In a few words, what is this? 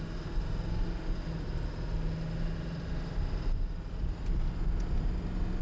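diesel engine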